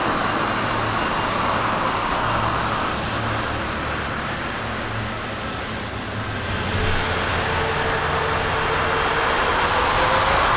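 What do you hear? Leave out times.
Boeing 777-300ER's GE90 jet engines running at low thrust with a steady rush.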